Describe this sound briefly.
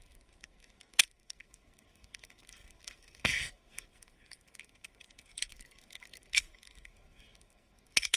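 Suppressed .300 AAC Blackout AR-15 pistol firing.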